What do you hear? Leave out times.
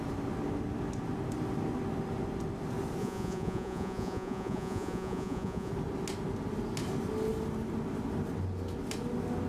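Cabin noise of a running Stockholm X10 commuter electric train: steady rumble of the wheels on the rails, with a faint whine that climbs slowly in pitch throughout and a few scattered clicks and knocks.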